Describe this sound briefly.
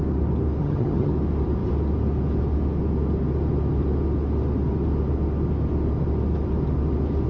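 Steady cabin noise inside a CRJ-550 regional jet in flight: a deep, even rumble of airflow and its rear-mounted GE CF34 turbofans, with a faint steady whine above it.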